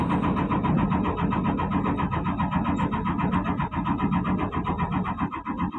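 Komatsu PC200-8 excavator's six-cylinder common-rail diesel cranking on the starter, a fast even beat of compression pulses with a steady starter whine, cutting off abruptly near the end. It is the engine that will not start on its own, with a rail pressure low fault logged.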